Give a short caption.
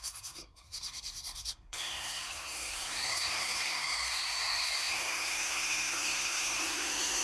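Hand scraping strokes on a steel part clamped in a bench vise.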